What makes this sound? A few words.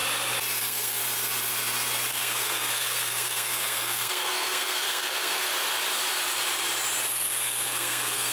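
woodworking machine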